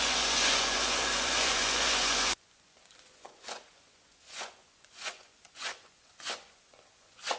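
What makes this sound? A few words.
knife chopping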